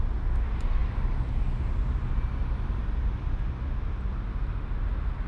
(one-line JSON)
{"title": "Athen, Piräus, harbour - ship horn and drone of leaving cruise liner", "date": "2016-04-05 21:20:00", "description": "two cruise liners blow their horns, while one is leaving the harbour at Piraeus. Deep drone of diesel engines, city hum.\n(Sony PCM D50, Primo EM172)", "latitude": "37.95", "longitude": "23.64", "altitude": "2", "timezone": "Europe/Athens"}